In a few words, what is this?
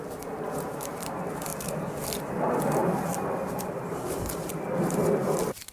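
leaves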